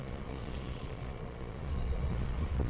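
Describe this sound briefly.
A diesel-hauled freight train running past, its wagons rumbling continuously along the track.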